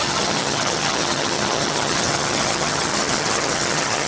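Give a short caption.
A river in flood, its muddy water rushing in a loud, steady rush that swells and ebbs.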